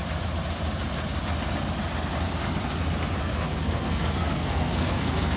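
Combine harvester running as it cuts wheat: a steady heavy engine drone under the noise of the cutting header and threshing works, growing slightly louder as the machine comes closer.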